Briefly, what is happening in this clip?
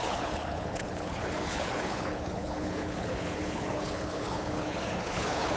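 Small river waves washing onto the shore, with wind buffeting the microphone. Under them runs a steady low drone from passing ships' engines.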